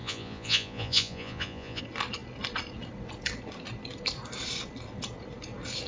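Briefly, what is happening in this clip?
Close-up eating sounds: wooden chopsticks clicking against a bowl of saucy braised squid.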